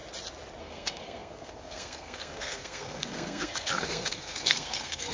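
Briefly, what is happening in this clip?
An Airedale puppy and a wirehaired griffon puppy play-wrestling on dry leaf litter.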